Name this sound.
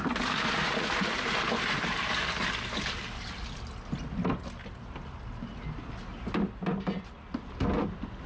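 ice pouring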